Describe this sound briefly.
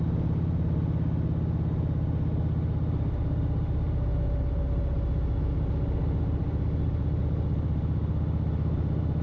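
Kawasaki Vulcan Voyager VN1700's V-twin engine running steadily under way, heard from the rider's seat as a constant low drone mixed with road and wind noise.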